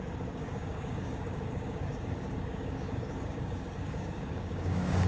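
An engine running steadily at idle, a low even hum. Louder noise swells in near the end.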